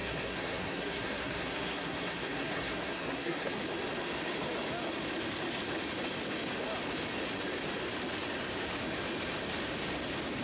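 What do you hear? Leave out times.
Freight cars of a mixed freight train, covered hoppers and tank cars, rolling steadily past: a continuous rumble of steel wheels on rail with a stream of clicks as the wheels cross rail joints.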